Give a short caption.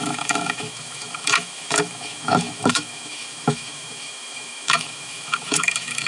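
Scattered small clicks and taps of hands handling wires and a plastic LED tube end cap.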